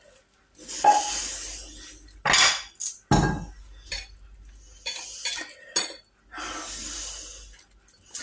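Frying pan and china plate clattering as a potato tortilla is turned out of the pan onto the plate and the pan goes back onto the gas hob's metal grate. There are several sharp knocks and clinks, the heaviest between about a second and a half and three and a half seconds in, with lighter clinks later.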